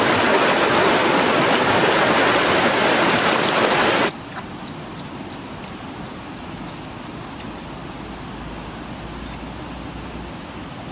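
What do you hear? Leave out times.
A river rushing over rocks in rapids.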